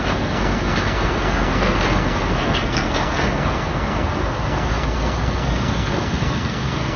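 Road traffic passing close: a heavy truck goes by with a low engine rumble and a rattling clatter, easing off near the end as cars and motorbikes follow.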